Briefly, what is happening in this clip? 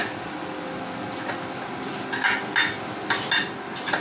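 Sharp metallic clinks and knocks of a wrench and tools on the engine as it is turned over by hand to bring piston 1 up to top dead centre.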